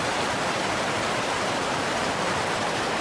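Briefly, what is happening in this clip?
Steady rushing of flowing river water, an even noise with no change throughout.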